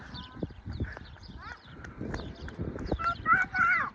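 Footsteps crunching along a dirt levee road while walking, with low rumble from wind on the microphone, as small birds chirp repeatedly in the background. A brief high-pitched voice comes in near the end.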